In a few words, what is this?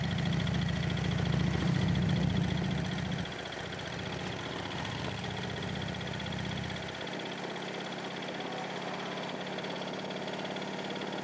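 motorcycle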